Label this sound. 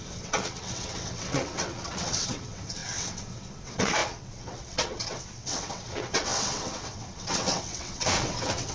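metal parts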